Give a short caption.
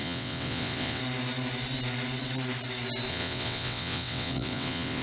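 Multirotor drone motors and propellers humming steadily in flight, a constant low drone with a hiss above it.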